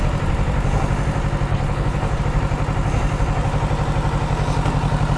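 Kawasaki Ninja 650's parallel-twin engine idling steadily, heard from on board the motorcycle.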